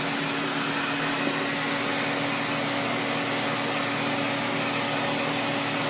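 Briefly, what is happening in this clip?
Steady whir of the cooling blower and fan blowing air over a 3-1000Z power triode in an idling high-voltage RF amplifier.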